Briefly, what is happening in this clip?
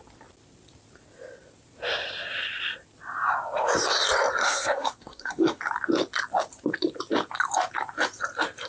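Close-miked chewing and mouth sounds of a person eating mala tteokbokki.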